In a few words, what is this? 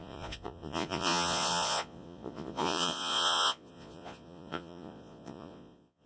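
cordless drill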